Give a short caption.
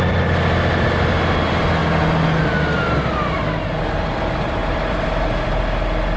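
Valtra tractor's diesel engine running steadily as it drives along.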